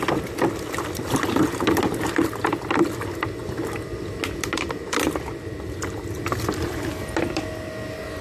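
Water poured from a large plastic bottle into a plastic bowl, glugging and splashing, with irregular sharp crackles from the thin plastic bottle as it is handled.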